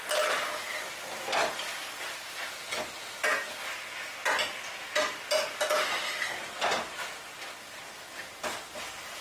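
A utensil scraping and knocking against a frying pan as chicken pieces coated in green curry paste are stirred, in irregular strokes about one a second that grow weaker toward the end. A faint sizzle of the frying meat runs underneath.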